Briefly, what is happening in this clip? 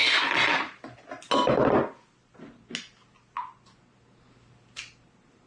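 A metal spoon scraping and clinking inside a glass jar of salsa as it is scooped out.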